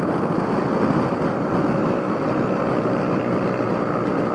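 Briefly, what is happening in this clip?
Honda Africa Twin motorcycle riding at a steady speed: the engine running evenly under wind and road noise on the bike-mounted microphone.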